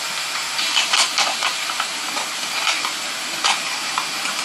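Steady hiss with six short, sharp clicks: a quick run of four starting about a second in, then two more spaced out.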